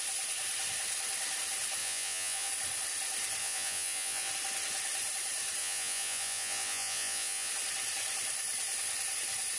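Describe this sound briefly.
Log sawmill running steadily as its saw carriage travels along a log, cutting a board, with a steady high whine throughout.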